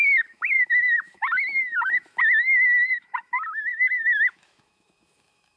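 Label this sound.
coyote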